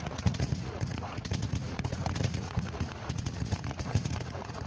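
Battle-reenactment small-arms fire with blank rounds: a dense, irregular crackle of overlapping shots, several a second, over a low rumble.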